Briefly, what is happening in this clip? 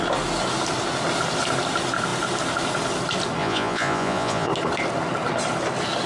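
Silicone spatula stirring and scraping a butter-flour roux around a stainless steel pot, over a steady sizzle of the roux cooking.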